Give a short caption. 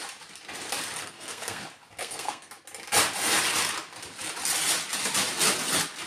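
Brown cardboard packaging being torn open by hand: several loud rips with crinkling and rustling in between.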